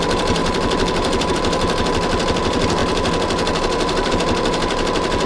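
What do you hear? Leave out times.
Sewing machine running steadily, its needle stitching through a coil of fabric-covered rope being sewn into a rope bowl: a fast, even clatter of stitches over a steady tone.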